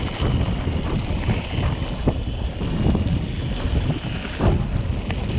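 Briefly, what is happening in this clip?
Wind rushing over the microphone and a bicycle's tyres rolling over a gravel forest road on a fast descent, with frequent small clicks and rattles from the bike over the bumps.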